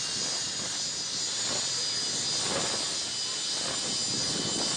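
Jet engines of parked BAE Hawk fighters running at idle: a loud, steady, high whine over a rushing roar, with several steady high tones held throughout.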